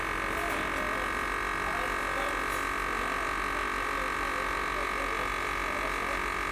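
Chamber vacuum sealer's pump running with a steady, even hum while it vacuum-seals a bag of snails.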